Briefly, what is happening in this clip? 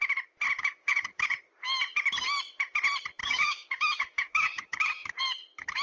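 Common moorhen calling.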